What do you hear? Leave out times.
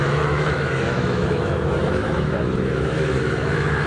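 Several mini motocross bike engines running on the track at once, their pitch rising and falling as the riders throttle on and off.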